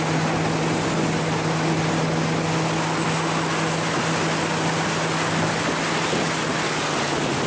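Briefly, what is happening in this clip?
Volvo Penta 4.3 GXi V6 sterndrive engine running the boat under way, over a steady rush of water and wind.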